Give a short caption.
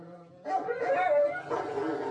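Several kennel dogs barking and whining at once without a break.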